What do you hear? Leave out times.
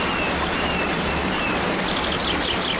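Birds singing over a steady rushing noise like running water or rain.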